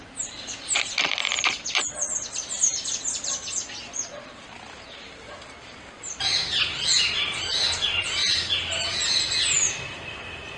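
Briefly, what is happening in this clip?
Burnished-buff tanager (Tangara cayana) calling and singing in a soft series of short, thin, high notes.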